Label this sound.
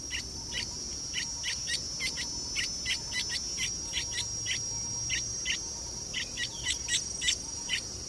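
bird chick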